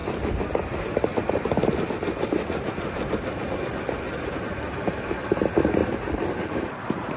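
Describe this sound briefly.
A 1/6-scale Axial SCX6 RC rock crawler clawing up a steep rock face.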